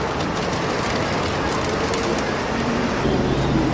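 Steady street background noise. About three seconds in, a low, steady engine hum sets in.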